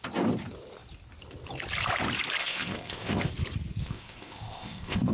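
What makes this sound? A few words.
fish splashing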